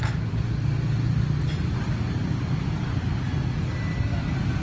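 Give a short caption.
Insects calling in steady, high-pitched tones over a quiet paddy field.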